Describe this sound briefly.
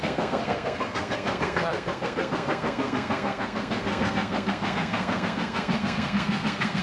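Steam locomotive hauling passenger coaches uphill over a steel girder bridge, its exhaust beating in a quick, even rhythm over a steady hiss.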